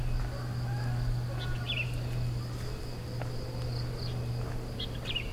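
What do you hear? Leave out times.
Tropical outdoor ambience.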